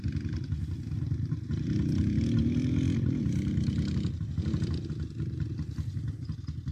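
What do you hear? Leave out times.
Dirt bike engines running steadily.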